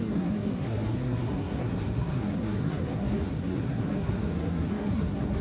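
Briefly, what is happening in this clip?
Cabin noise of an Embraer E170 airliner taxiing, its twin GE CF34 turbofan engines at low thrust, with a steady low hum under the rush.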